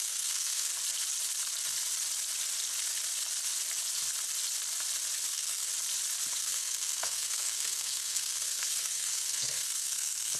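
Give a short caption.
Sliced bitter gourd (karela) frying in hot oil, a steady sizzle with an occasional faint pop.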